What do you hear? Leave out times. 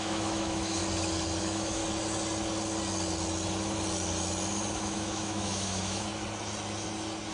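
Heavy equipment's engine running steadily under load.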